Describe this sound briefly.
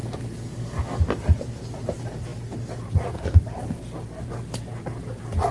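Chocolate Labrador puppy panting and scuffling in rough play, with scattered thumps and knocks of bodies on the wooden floor.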